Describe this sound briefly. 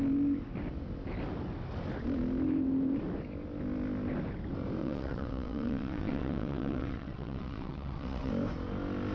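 Husqvarna dirt bike engine running under way, its pitch rising and falling as the throttle is worked, with a few brief drops where the throttle is rolled off.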